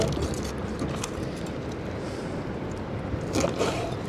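Large kitchen knife chopping through a fish's head and striking a wooden cutting board: one sharp knock just after the start, a small tick about a second in, and a few lighter knocks near the end, over a faint steady background.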